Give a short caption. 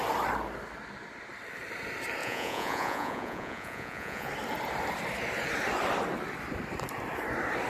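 Wind buffeting the microphone, with the hiss of passing road traffic swelling and fading several times.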